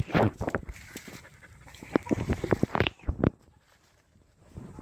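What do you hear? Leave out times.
Handling noise from a phone whose camera is covered by a hand: irregular rubbing, knocks and bumps.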